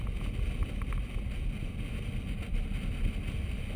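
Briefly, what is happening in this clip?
Steady low rumble of a Corvette running at track speed: engine, road and wind noise on a car-mounted microphone.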